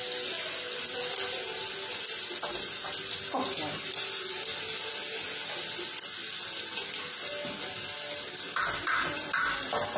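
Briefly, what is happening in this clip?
Diced pancetta sizzling in a frying pan, a steady hiss.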